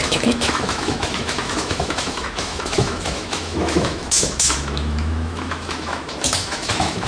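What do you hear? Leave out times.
A Shetland sheepdog taking treats from a hand and shifting about on a wooden floor: a run of small quick clicks and snuffling sounds.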